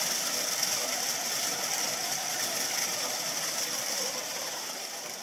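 Drive motors and gearboxes of an omni-wheel robot running hard as it spins in place on carpet: a steady, dense mechanical gear noise with a strong high hiss, building at the start and easing off near the end.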